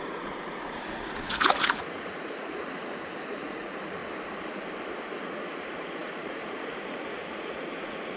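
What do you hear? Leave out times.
Steady rush of moving water.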